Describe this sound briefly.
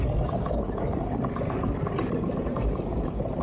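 Wind rushing over the microphone in flight under a paramotor.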